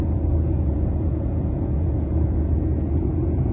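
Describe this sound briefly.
Steady airliner cabin noise in flight: the even rush of engines and airflow heard from a window seat.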